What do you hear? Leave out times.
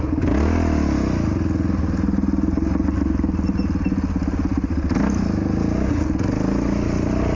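Yamaha Raptor 700 quad's single-cylinder four-stroke engine running hard, its pitch rising and falling as the throttle opens and closes, with occasional knocks.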